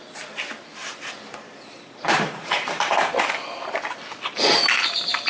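Metal clicks and knocks of hand tools at an alloy wheel rim as locking pliers are clamped onto the valve stem of a newly fitted TPMS sensor. Faint handling for about two seconds, then a run of clicks, with a sharper knock near the end that leaves a short high ring.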